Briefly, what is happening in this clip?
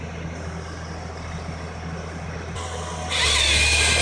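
Timberjack forestry harvester at work: its diesel engine runs steadily under scattered knocks and cracks from the harvester head gripping and feeding stems.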